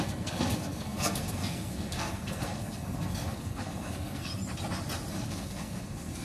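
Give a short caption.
Narrow-gauge steam locomotive hauling a train of small tipper wagons past.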